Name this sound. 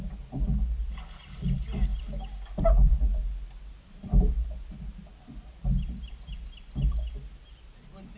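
boat hull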